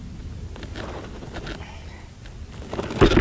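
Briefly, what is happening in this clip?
Fishing tackle being handled in a canoe: a few light metallic clinks and rattles.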